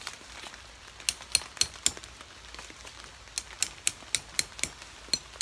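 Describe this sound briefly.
A tent stake being hammered into the ground.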